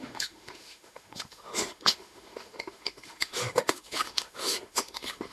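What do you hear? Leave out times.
A person biting and chewing braised meat close to a clip-on microphone, with frequent irregular sharp crunches.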